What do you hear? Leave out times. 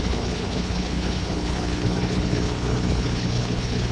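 Steady electrical hum with a constant hiss; nothing else happens.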